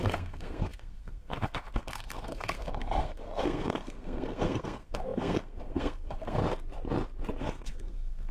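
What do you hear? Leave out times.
Close-up biting and chewing of hard frosty ice blocks coated in powder, one coated in matcha.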